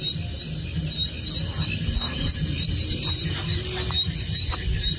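Crickets chirping steadily in a high, continuous trill, with a faint low rumble and a few soft knocks underneath.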